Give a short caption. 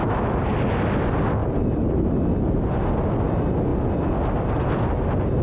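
Wind buffeting the microphone in heavy gusts.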